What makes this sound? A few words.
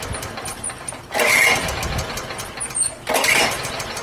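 lawn mower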